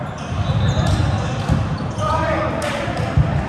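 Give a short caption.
Volleyball being played in a large, echoing gym: the ball smacking off hands and forearms in sharp hits, amid players' shouted calls and the voices of many people from surrounding courts.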